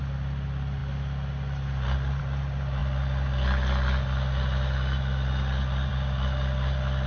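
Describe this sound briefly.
Diesel engine of a small Komatsu D20A crawler bulldozer running steadily as it pushes soil, with a few brief clanks from the machine.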